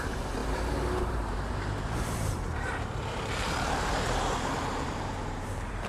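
Motorcycle engine running steadily under wind and road noise, with a short click right at the start.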